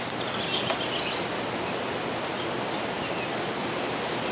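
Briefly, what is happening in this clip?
Steady outdoor background hiss.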